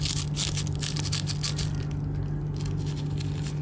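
Freshly baked cheese börek crackling in short, irregular crisp ticks as fingers press its crust, over a steady low hum. The crackling is a sign of the crisp-baked pastry.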